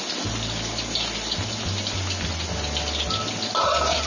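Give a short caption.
Battered tempeh cubes deep-frying in hot oil in a wok: a steady crackling sizzle.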